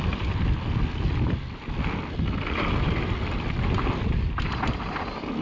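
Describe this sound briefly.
Wind buffeting the microphone during a fast mountain-bike descent on a dirt forest singletrack, with tyre noise and occasional knocks and rattles from the bike over bumps.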